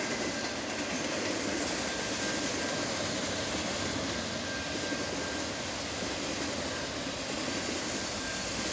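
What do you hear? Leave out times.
Norfolk Southern freight train's cars rolling past a grade crossing: a steady, loud noise of steel wheels on rail.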